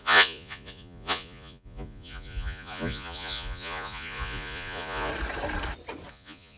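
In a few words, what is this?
pouring water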